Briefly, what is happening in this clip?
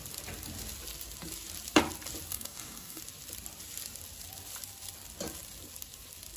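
Cooked rice and prawns sizzling in an oiled nonstick pan as they are stirred and turned with a silicone spatula.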